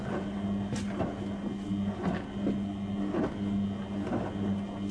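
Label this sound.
washing machine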